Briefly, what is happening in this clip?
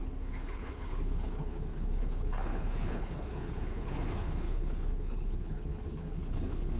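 Steady low rumble of an Emerald-class ferry's twin Yanmar 6AYEM-GT six-cylinder diesel engines running, heard from the open deck with wind and water noise over it.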